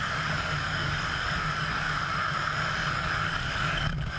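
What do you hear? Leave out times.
Steady rushing wind noise of wingsuit freefall over a body-mounted camera, loud and unbroken.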